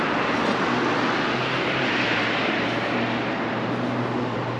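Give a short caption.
City road traffic: vehicle engines running and tyre noise as traffic passes.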